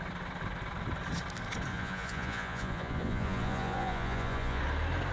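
Motor vehicle engines idling in stopped traffic at a red light, a steady low rumble, with a few light clicks a second or two in and a deeper engine rumble growing near the end.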